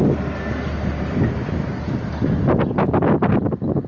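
Iveco grain truck with trailer driving away, its diesel engine running with a low steady hum and road noise. From about two-thirds of the way in, wind buffets the microphone in rapid irregular thumps that become the loudest sound.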